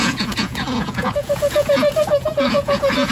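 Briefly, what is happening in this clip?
Muscovy ducks and other poultry in a farm pen calling.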